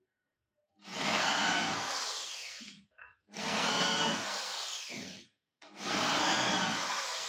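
Corded power drill run in three bursts of about two seconds each, working into the particleboard top of a cabinet; in each burst the motor's whine slides down in pitch as it loads up.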